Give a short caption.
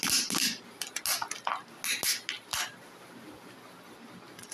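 Crinkling and crackling of plastic wrapping and the clicks of plastic surprise-egg shells as Kinder Joy-style eggs are peeled open and handled, in irregular spells with quiet gaps between.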